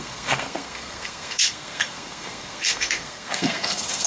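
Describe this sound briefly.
Metal clinks, knocks and rubbing from lathe parts being handled, with a few sharp knocks.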